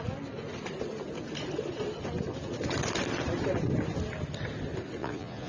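Caged Giribaz pigeons cooing softly. About two and a half seconds in there is a brief rustling clatter, followed by louder cooing.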